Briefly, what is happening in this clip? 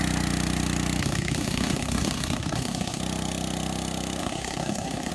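KT196 go-kart's 196 cc single-cylinder four-stroke engine running under hard throttle as the kart ploughs through mud and water, with splashing.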